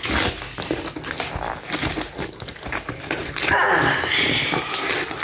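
Paper covering and packing tape being torn by hand off a cardboard box: repeated ripping, crackling and crinkling, busiest about two-thirds of the way in.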